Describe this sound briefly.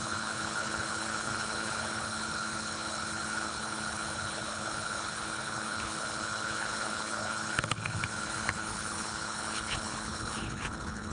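Magni M16 autogyro's engine and pusher propeller running at a steady drone in flight, mixed with wind rush in the open cockpit.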